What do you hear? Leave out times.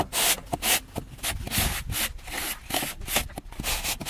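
A straight edge being scraped back and forth over a wet sand-cement mortar bed in quick, gritty rubbing strokes, levelling the screed before the tiles are laid. The strokes start a moment in, after a brief silent gap.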